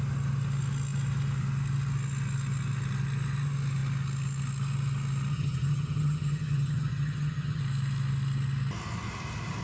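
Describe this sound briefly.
Rice combine harvester running steadily while harvesting.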